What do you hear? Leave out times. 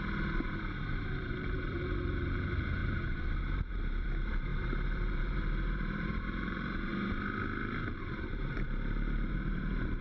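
Motorcycle engine running while riding at town speeds, its pitch rising and falling as the rider slows for roundabouts and accelerates away.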